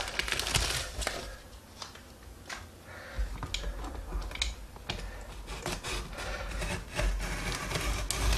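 Snap-off utility knife slicing through packing tape on a cardboard box: irregular scratchy cuts and clicks, with the box and plastic pouch rustling and knocking under the hands.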